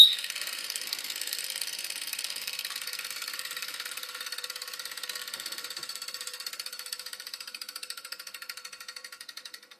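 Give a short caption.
Bing toy steam engine of about 1895 running.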